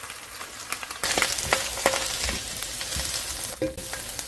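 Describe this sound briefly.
Pork neck pieces sizzling in a nonstick frying pan as they are stirred with tongs.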